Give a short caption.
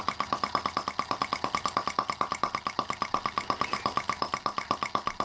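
Miniature single-cylinder gasoline model engine, a Stirlingkit Benz R18, running with a fast, even firing beat and light metallic clatter.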